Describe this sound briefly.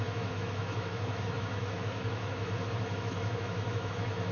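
A steady motor hum that holds one even pitch throughout, with a few faint light clicks now and then.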